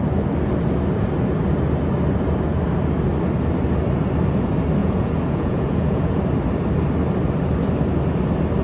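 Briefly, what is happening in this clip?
Steady in-flight noise inside an Embraer ERJ145 regional jet in cruise: the rush of airflow over the fuselage mixed with the drone of its Rolls-Royce turbofans, heaviest in the low end and unchanging.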